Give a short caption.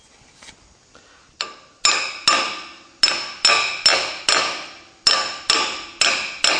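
Ball-pein hammer tapping a tractor's steel front-axle ring gear to seat it onto the hub, about two dozen sharp blows in quick runs, each with a short metallic ring.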